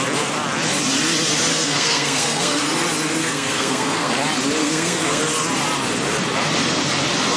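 Several motocross dirt bike engines revving and racing past together, many overlapping engine notes rising and falling as the riders shift and throttle on and off.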